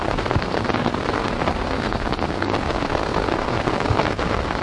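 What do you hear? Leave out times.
Steady rain falling, an even hiss.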